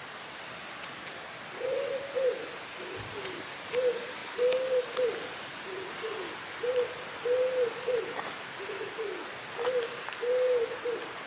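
A pigeon cooing: a run of low, rounded coos, some louder and some fainter, starting about two seconds in and stopping a little before the end. A few faint clicks of a knife cutting wood sound underneath.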